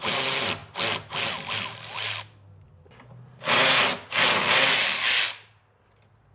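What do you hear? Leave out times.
Cordless power tool spinning out the two 10 mm bolts that hold the door tweeter bracket.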